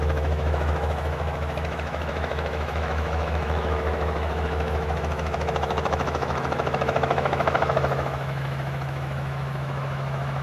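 Small two-blade helicopter hovering low to land, a steady beating rotor drone with engine hum. It swells to its loudest about seven and a half seconds in, then the note drops a little and settles.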